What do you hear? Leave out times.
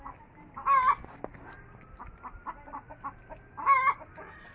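Chickens clucking steadily.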